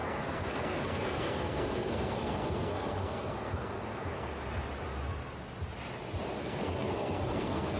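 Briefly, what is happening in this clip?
Sea surf: waves breaking and washing up onto a sandy beach, a continuous hiss that swells as each wave breaks and eases as it runs out.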